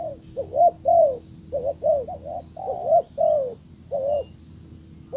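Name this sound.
dove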